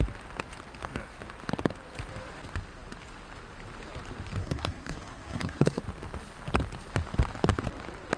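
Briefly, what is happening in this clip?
Steady heavy rain falling on umbrellas and rain gear, with many sharp, irregular drop hits close by.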